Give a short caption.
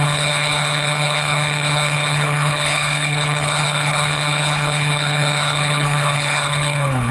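Propeller drone of a Multiplex Xeno RC airplane's electric motor, heard through a camera mounted on the airframe in flight.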